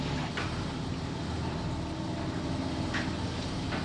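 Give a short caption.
Fishing boat's engine running steadily, with a handful of clanks and knocks from wire-framed cuttlefish pots being handled and stacked on the steel deck.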